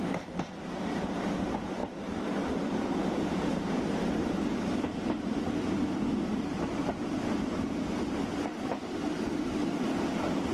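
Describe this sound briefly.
Heritage train's carriage running along the track: a steady rumble of wheels on rail, with a sharp click or knock now and then.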